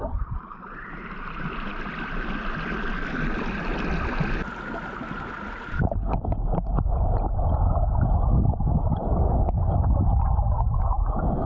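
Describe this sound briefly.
Muffled water noise picked up by a camera submerged in flowing floodwater: a dense rumble with gurgling. The sound changes abruptly a few times.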